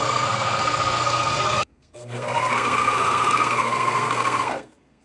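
Electric sewing machine stitching in two runs. Each time the motor speeds up to a steady pitch; it stops about one and a half seconds in, starts again, and stops for good about four and a half seconds in.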